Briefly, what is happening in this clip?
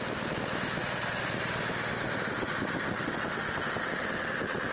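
Scania R500 truck's V8 diesel engine running steadily as the truck drives, heard close alongside with tyre and road noise.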